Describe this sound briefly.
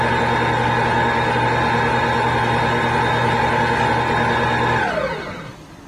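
Cuisinart stand mixer motor running steadily, its whisk beating mashed potatoes in the bowl.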